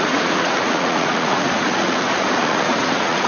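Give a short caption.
Shallow river rapids rushing steadily over rocks.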